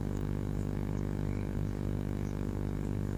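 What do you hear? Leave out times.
Steady electrical mains hum from the nest-box camera's audio pickup, with faint, scattered high-pitched ticks.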